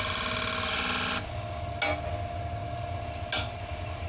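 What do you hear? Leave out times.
Wood lathe spinning a bowl while a blunt turning tool, dulled by silica in the wood, cuts into it: a few light taps.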